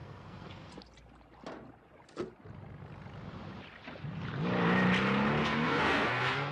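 Speedboat engine revving up and rising in pitch as the boat bears down, with a loud rush of water spray, getting loud about four and a half seconds in. A few sharp cracks come before it.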